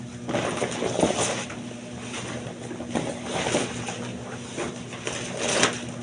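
Rustling and swishing of a plastic rain suit being pulled on and adjusted, in several separate bursts.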